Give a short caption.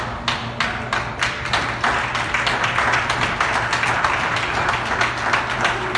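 Audience clapping.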